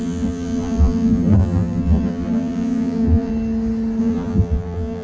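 A Volantex P-51 Mustang RC plane's small electric motor and propeller humming at a steady pitch, with wind rumbling on the microphone underneath.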